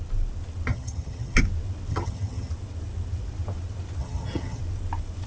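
A fork clicking and scraping on a plate a handful of times as food is scooped up and eaten, the loudest click about a second in, over a low steady hum.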